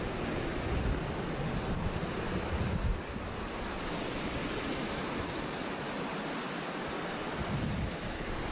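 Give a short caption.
Berry Creek Falls rushing close by.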